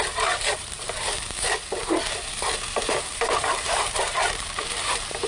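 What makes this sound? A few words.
frying rice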